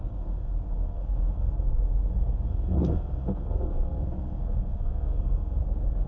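Car road noise heard from inside the cabin while driving on a wet, slushy highway: a steady low rumble of tyres and engine. A single sharp knock comes about three seconds in, followed by a few fainter knocks.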